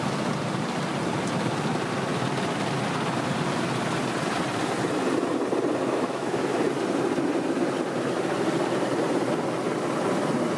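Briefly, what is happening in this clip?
Automatic car wash heard from inside the car. A steady machine hum with water spraying on the glass comes first.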